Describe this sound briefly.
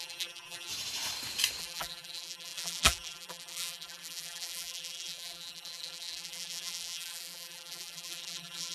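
Forest insects calling.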